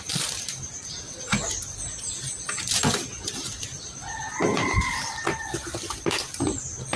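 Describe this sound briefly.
Hard plastic clicking and knocking as a black plastic hand-held welding face shield is handled and its handle is pressed into place.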